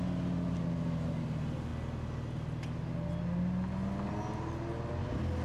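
Ferrari F12 Berlinetta's V12 engine pulling away: a steady engine note at first, then rising in pitch as it accelerates through the second half, with a brief dip near the end.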